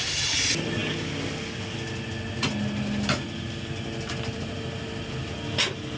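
A die being clamped onto a power press: a few sharp metal clinks and knocks, over the steady hum of a running machine. A hiss cuts off about a second in.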